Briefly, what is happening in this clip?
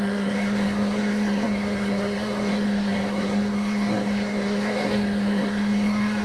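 Kirby Ultimate G Diamond Edition upright vacuum switched on and running at full power, vacuuming sand out of deep-pile carpet.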